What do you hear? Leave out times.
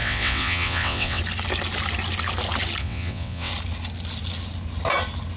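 Cold water being poured into a container to soak dried mushrooms.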